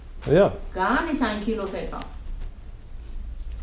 Spinat an der Brückenstr
Spinat leider keine
Berlin, Germany, 6 February 2010